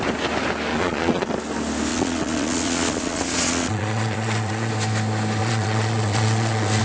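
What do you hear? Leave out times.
Small boat's outboard motor running steadily, with wind buffeting the microphone.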